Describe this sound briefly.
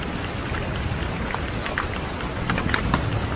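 Rain falling steadily, individual drops heard as scattered sharp ticks over an even hiss.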